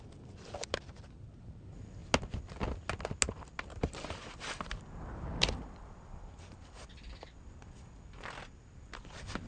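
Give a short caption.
White plastic marker carrying case being unlatched, opened and handled: a run of sharp plastic clicks and knocks.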